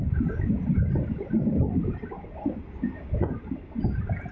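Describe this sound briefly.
Wind buffeting the microphone at the open window of a moving passenger train, coming in gusty, uneven rushes, with the carriage's running noise underneath.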